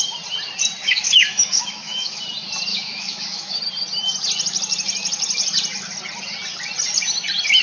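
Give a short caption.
Wild birds chirping and calling in a busy chorus of short, high notes and quick trills.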